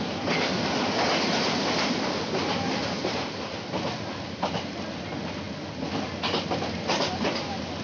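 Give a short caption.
Egarosindur Godhuli passenger train running at speed, heard from inside a coach at an open window: a steady rumble and rush, with the wheels clicking irregularly over rail joints.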